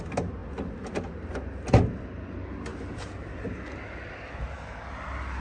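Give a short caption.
Key working a car door lock with a string of small metallic clicks.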